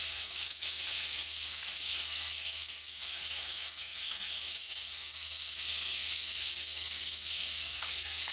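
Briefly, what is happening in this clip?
Garlic frying in hot oil in a wok.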